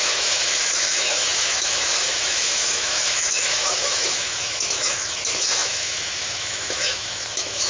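Sliced sweet pumpkin sizzling in a karahi as a flat spatula stirs it, with a steady frying hiss and the spatula scraping and knocking against the pan every second or so, more often in the second half.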